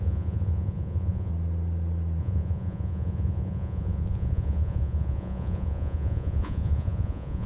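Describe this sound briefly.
Mitsubishi Canter truck's diesel engine held at high revs under heavy load as the truck pushes through deep mud.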